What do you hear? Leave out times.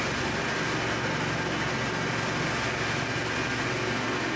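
Sea Lynx naval helicopter's rotors and twin turbines running steadily as it approaches and hovers over a frigate's flight deck to land.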